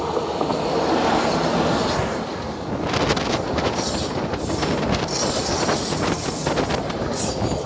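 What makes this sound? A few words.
passenger train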